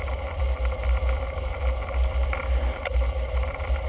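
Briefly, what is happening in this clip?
Wind noise buffeting the microphone of a camera mounted on a moving bicycle, a steady low rumble, with a constant even hum from the ride underneath.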